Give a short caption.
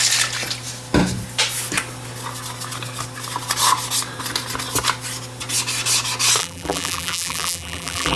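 Fingers rubbing and handling the small metal case of a Sony Walkman WM10 cassette player, scrubbing its surface to clean it, with a few sharp clicks and knocks as it is moved.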